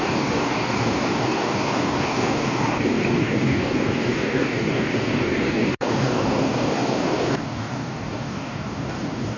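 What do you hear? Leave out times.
Creek water rushing over rocks, a steady wash whose loudness and tone shift abruptly several times.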